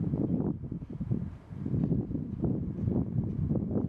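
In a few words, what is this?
wind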